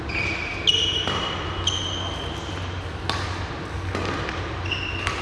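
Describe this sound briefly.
Badminton rally: sharp racket strikes on the shuttlecock and short, high shoe squeaks on the sports-hall floor.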